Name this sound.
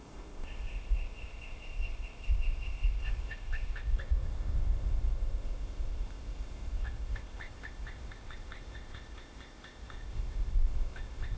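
wind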